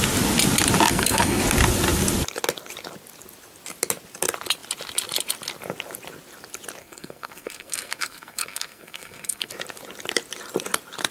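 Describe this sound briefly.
A red squirrel cracking and chewing seeds: irregular sharp crunches and clicks, coming in quick clusters.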